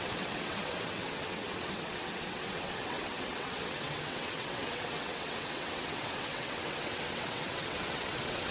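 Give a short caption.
A whirlpool of water pouring down from a ceiling bowl as a falling column into a pool below: a steady, loud rush and splash of falling water.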